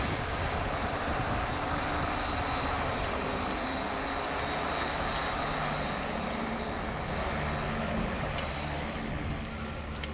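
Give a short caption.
Mountain bike riding downhill on a dirt and gravel trail.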